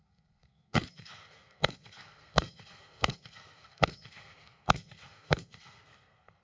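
Seven rapid shots from a Black Aces Tactical SMAX semi-automatic 12-gauge shotgun, a little under a second apart, starting about half a second in. The light 1 1/8-ounce No. 7.5 birdshot loads cycle the action through all seven rounds without a malfunction.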